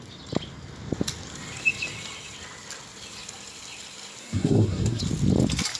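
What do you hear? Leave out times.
Wind buffeting a phone's microphone while riding a bicycle.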